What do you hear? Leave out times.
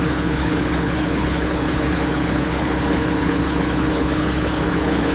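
Heavy engine of a Terex truck crane running steadily.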